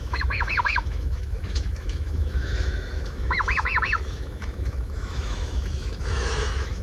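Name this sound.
goose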